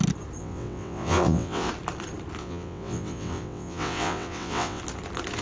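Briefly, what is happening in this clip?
A kitten scrambling and pouncing in play, with thumps and scuffs against a cardboard box and a nylon pop-up play tunnel.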